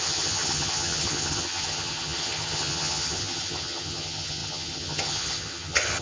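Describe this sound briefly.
Milk tea poured into a fire-heated clay pot (kulhad) for tandoori chai, sizzling and hissing as it boils up and foams over.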